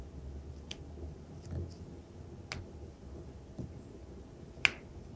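Square diamond-painting drills clicking into place one at a time as they are pressed onto the canvas, a few sharp separate clicks with the loudest near the end. The click is the sign of snugly cut square drills seating in their spots.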